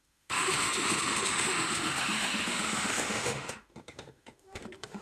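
Andrew James electric mandoline slicer's motor running as a potato is pushed through its thick-slice blade. It starts suddenly about half a second in, runs steadily and stops after about three seconds.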